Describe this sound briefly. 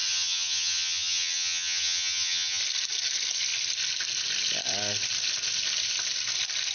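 Salt-and-chili-marinated butterfly lizards frying in hot cooking oil in a pan, a steady loud sizzle that holds throughout as more pieces are added.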